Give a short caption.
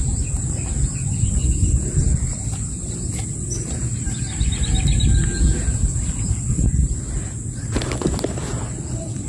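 Outdoor background noise: a low rumble on the microphone under a steady high-pitched whine.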